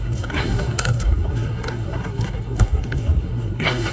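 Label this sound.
plastic toy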